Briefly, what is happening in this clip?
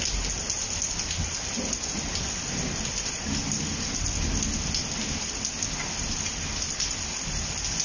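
Heavy rain falling steadily.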